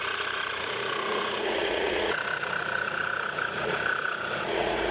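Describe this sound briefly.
A few quick ratcheting clicks from trigger bar clamps being tightened.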